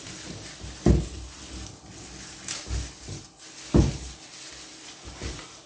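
Dull knocks from a glass vase being handled on a tiled counter while flowers are arranged in it: two loud ones about three seconds apart, with softer knocks between and after.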